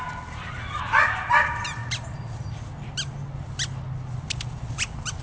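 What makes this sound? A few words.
puppy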